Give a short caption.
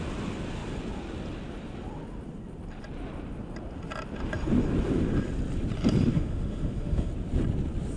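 Wind of a paraglider's flight rushing over the camera's microphone, swelling and falling in uneven gusts.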